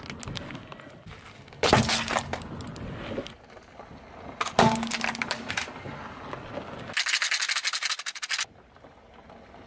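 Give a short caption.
A car tyre rolling over and crushing one object after another, starting with a wrapped sweets packet.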